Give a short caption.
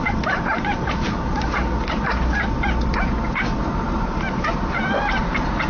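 Cats chattering: a rapid, irregular string of short chirps and clicks, the excited call a cat makes when fixed on prey it can't reach.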